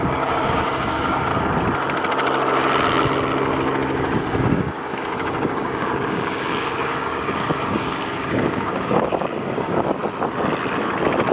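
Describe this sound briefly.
Robinson R44 helicopter hovering and lifting a sling load: the steady drone of its six-cylinder piston engine and two-blade main rotor, holding an even level throughout.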